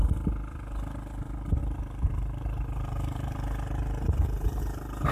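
A power weeder's small single-cylinder engine running steadily as the machine tills along a furrow, earthing soil up onto the crop rows, with a few short sharp knocks over it. A louder noise comes in just before the end.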